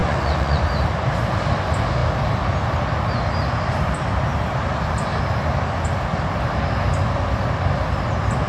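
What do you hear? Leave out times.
Outdoor insect chorus.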